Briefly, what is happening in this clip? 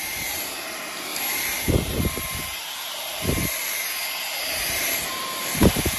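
Kyvol V20 cordless stick vacuum running on deep-pile shag carpet: a steady whir of its brushless motor with a faint whine, and a few dull low knocks. The owner hears these as debris picked up from the carpet clunking around inside.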